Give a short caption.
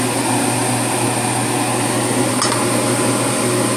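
Steady whirring hum of a fan, with a few light clicks scattered through.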